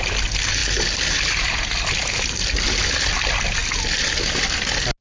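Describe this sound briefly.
Water gushing steadily from an open wall-mounted pipe tap, splashing over cupped hands and onto the stone ground below.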